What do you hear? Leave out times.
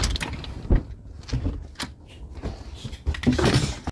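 Front door being opened by hand: clicks and knocks from the latch, lever handle and door.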